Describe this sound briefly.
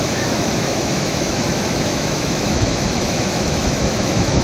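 Steady rush of the flooded Ambika River, fast brown floodwater surging past a stranded truck.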